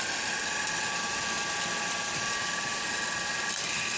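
CYC Photon 2 mid-drive e-bike motor running under throttle with no load, spinning the chain and rear wheel freely on a workshop stand. It gives a steady whine made of a few held tones, with a single click near the end.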